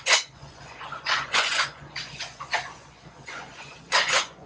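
Irregular sharp metallic clinks and knocks of supercharger parts and hand tools being handled on a workbench. Near the end a short low pitched tone begins.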